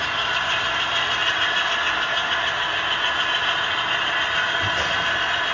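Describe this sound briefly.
Model train rolling steadily past, its cars' wheels running on the track.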